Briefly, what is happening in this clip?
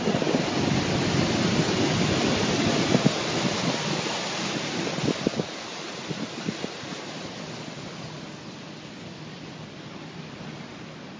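A tour boat's engine running underway, with its churning wake and wind on the microphone making a steady rushing noise.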